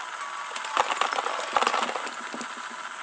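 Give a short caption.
Small translucent blue Lego pieces poured from a plastic cup onto a Lego machine, clicking and rattling as they land, over a steady rushing hiss like running water.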